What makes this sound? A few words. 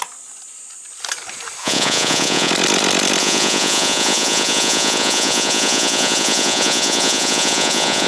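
brush cutter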